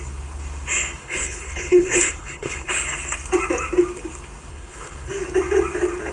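Short vocal sounds from a dog, played from a dog video through a device's speaker, with a few clicks and a low steady hum underneath.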